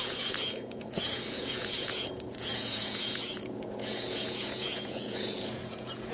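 Spinning reel being cranked, its gears giving a fine ratcheting whir that comes in spurts with brief pauses as line is wound in.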